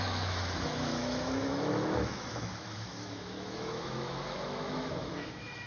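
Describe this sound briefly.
Audi RS6 Avant's twin-turbo V8 accelerating hard.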